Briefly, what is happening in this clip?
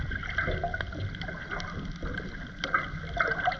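Underwater sound picked up by a submerged GoPro Hero 10: a muffled wash of moving water with many scattered clicks and crackles throughout.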